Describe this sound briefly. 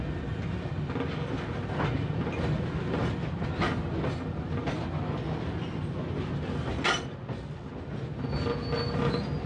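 Loaded freight wagons rolling past at close range, their wheels clattering steadily over the rail joints.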